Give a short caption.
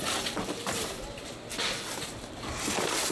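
Cardboard fruit box and pineapples being handled: irregular bursts of cardboard rustling and scraping with scattered knocks.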